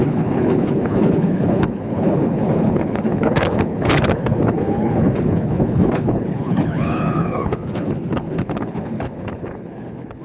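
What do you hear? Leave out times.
Wind rushing over the microphone of a rider on a moving roller coaster, with riders screaming over it several times.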